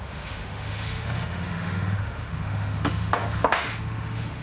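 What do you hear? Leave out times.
Wooden floorboards knocking and clattering as they are lifted and set down, with several sharp wooden knocks.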